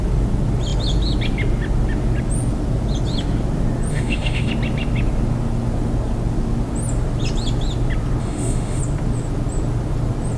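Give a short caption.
Small birds chirping and calling.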